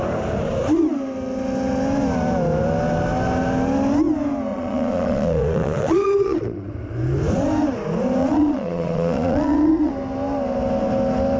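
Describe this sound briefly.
Four brushless motors (T-motor Velox 2207.5 2550kv) of a 5-inch FPV racing quadcopter spinning Gemfan Hurricane 5143 propellers, heard from its onboard camera. The whine rises and falls constantly with the throttle.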